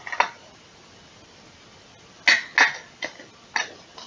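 A few sharp clicks and knocks from a small thin plastic cup as a bouncy ball is pushed down into it: a short cluster soon after the start, two louder clicks a third of a second apart about halfway through, then two fainter ones.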